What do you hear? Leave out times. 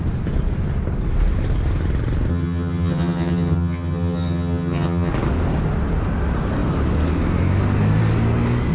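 Wind rushing over an action camera's microphone while riding a road bike, with a steady low rumble of tyre and road noise.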